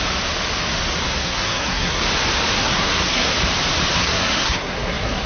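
Steady rushing roar of a waterfall, with a couple of short thumps near the middle.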